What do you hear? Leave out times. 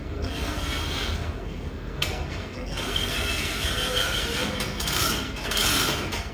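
Cordless drill working in a run of short bursts with a mechanical ratcheting clatter.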